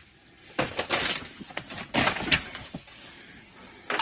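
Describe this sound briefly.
Plastic radio mounting bracket being worked loose and pulled from a dashboard's radio opening: four short spells of plastic knocking, clattering and scraping.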